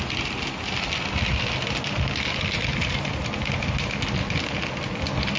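Dry dog kibble pouring from a bag into a plastic storage jar: a steady rattling patter of many small pieces landing.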